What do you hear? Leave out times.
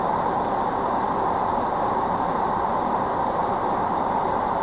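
Steady, unchanging noise inside a stationary lorry's cab on a rainy day.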